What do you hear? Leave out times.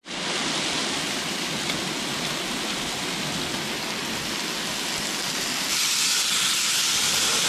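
Thin-cut beef ribs sizzling on the grates of a portable grill, a steady hiss.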